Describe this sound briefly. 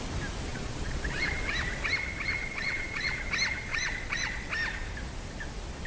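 A young eagle (eaglet) calling off camera.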